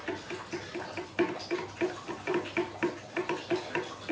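Young macaque chewing soft food with its mouth open: wet smacking clicks, about four a second.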